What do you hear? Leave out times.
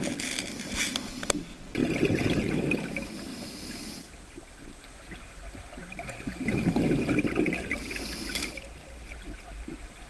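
Underwater scuba breathing through a regulator: a hiss on each inhale and a rumbling gurgle of exhaled bubbles.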